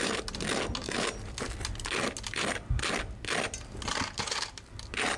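A metal fork scraping and tapping across the crisp breadcrumb crust of a fried chicken patty, a dry, crunchy scratch repeated about two or three times a second. It shows how crisp the coating is.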